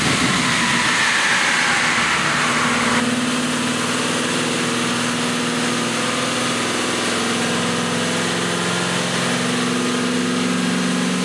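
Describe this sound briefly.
Car engines run on a chassis dynamometer: the first falls in pitch as it coasts down off the rollers.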